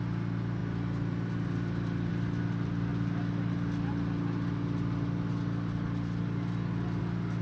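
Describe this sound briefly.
Steady, loud hum of a running refrigeration condensing unit: the two-stage piston compressor and its condenser fans.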